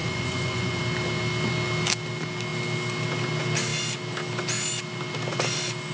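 Steel bolts on a Clark pump being loosened with a 1/4-inch Allen wrench to break their torque: a sharp click about one and a half seconds in, then four short, high-pitched metal squeaks roughly a second apart as the wrench turns. A steady machine hum runs underneath.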